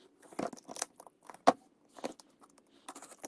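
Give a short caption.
Packing tape being cut and torn off a cardboard shipping box, with irregular tearing, scraping and crinkling of tape and cardboard.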